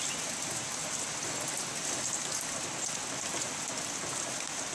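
Steady rain falling, with scattered drops ticking close by, over the roar of a rain-swollen stream.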